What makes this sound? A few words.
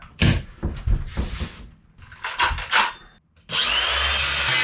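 circular saw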